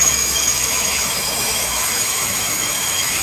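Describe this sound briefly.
Waratah double-deck electric train's wheels screeching loudly on the tightly curved platform track, several steady high squeal tones over the running rumble.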